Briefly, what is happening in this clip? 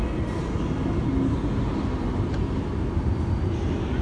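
Steady low background rumble, even throughout, with no distinct events.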